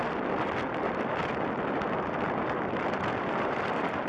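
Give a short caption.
Wind buffeting the microphone: a steady rushing noise with no letup.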